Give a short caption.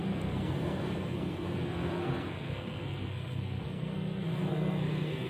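A steady low rumble that fluctuates slightly in level throughout.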